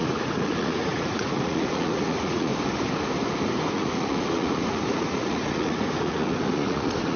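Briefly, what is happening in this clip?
Small creek tumbling over rocks in a short cascade: a steady rushing of water.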